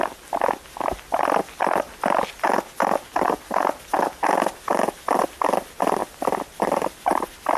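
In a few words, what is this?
raccoon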